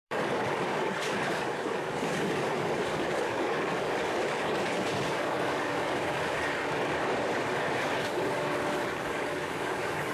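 Gatiman Express passenger train running along the line: a loud, steady rush of wheel and rail noise with occasional knocks. A faint steady whine joins in about halfway through.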